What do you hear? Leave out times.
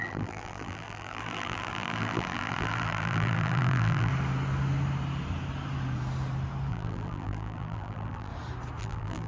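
A motor vehicle passing by out of sight.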